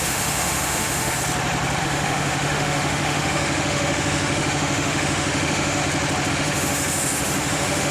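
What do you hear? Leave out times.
Large log band saw running, its blade cutting through a giant teak log with a steady hiss over the machine's hum.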